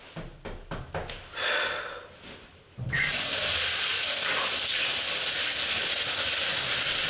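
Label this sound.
water tap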